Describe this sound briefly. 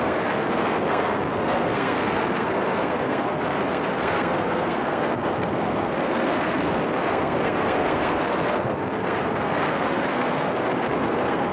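Steady wind rush buffeting the microphone of a camera on a Yamaha YBR 125 motorcycle moving at dual-carriageway speed.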